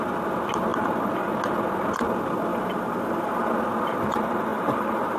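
Steady road and cabin noise from a car driving, with a handful of sharp ticks at uneven intervals, two of them louder than the rest.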